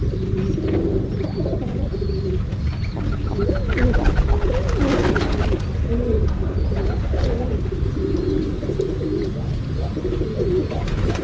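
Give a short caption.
Domestic pigeons cooing over and over, several birds overlapping, over a steady low rumble.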